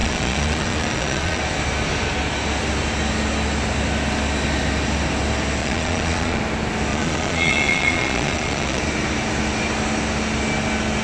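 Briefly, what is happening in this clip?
Machine-shop equipment running: a steady mechanical drone with a low hum, from the CNC machine, its coolant pump and the tramp oil separator.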